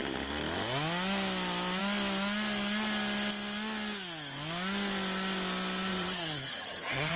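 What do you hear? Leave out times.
Stihl two-stroke chainsaw with a carving bar cutting into a log.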